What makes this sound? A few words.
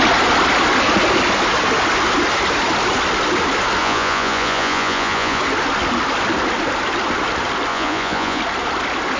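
water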